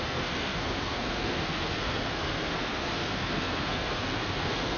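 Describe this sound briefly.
Steady, loud rushing hiss, even across all pitches, with no voices or separate sounds standing out.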